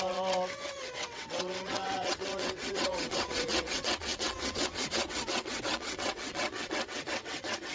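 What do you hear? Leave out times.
Hand saw cutting through a dry, weathered tree branch in fast, even back-and-forth strokes.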